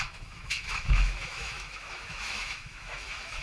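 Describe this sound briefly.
Knocks and low rumble of movement on a helmet-mounted GoPro's housing.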